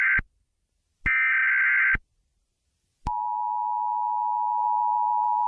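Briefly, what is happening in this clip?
Emergency Alert System tones.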